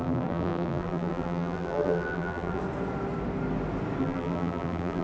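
Steady hum of distant vehicle engines over city background noise, with a faint, slightly wavering higher whine.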